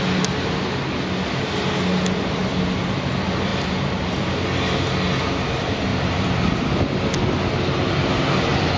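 Twin pusher turboprop engines of a Piaggio P.180 Avanti running at taxi power: a steady low hum over a broad, even rush of engine noise.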